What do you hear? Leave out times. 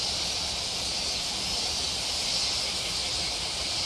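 Steady high-pitched chorus of insects.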